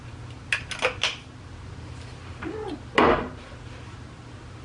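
Toiletries being handled at a bathroom sink: three light clicks about a second in, then one louder knock about three seconds in, over a steady low hum.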